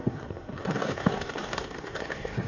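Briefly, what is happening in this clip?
Wooden spoon scooping in a pot of simmering bean and potato curry: a few light knocks.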